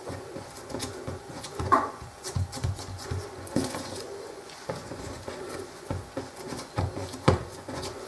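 Hands patting and pressing soft pieces of dough flat on an oiled countertop: faint, irregular soft taps and pats.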